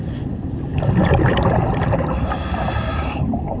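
Scuba diver breathing through a regulator, heard on an underwater camera: a low bubbling rush, with a brighter hiss lasting about a second near the end.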